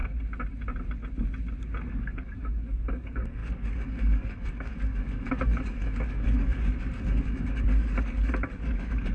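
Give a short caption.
Strong wind buffeting a GoPro's microphone, over water rushing and splashing along a wooden Graduate sailing dinghy's hull as it drives through chop. Spray keeps striking the camera in many short hits.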